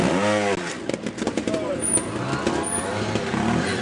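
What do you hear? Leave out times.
Trial motorcycle engine revved in a quick blip.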